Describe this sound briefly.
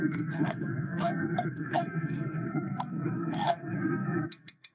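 Thick condensed cream of mushroom soup glopping out of a can into a cast-iron pot and being scraped out with a spoon, wet squelches and light clicks of metal on the can.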